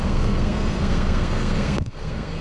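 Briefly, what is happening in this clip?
Bus engine and road noise heard from inside the cabin: a steady low rumble as the bus moves slowly.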